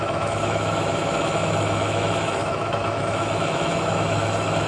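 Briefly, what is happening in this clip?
Machine tool running steadily with a low hum while the four mounting holes are drilled and tapped.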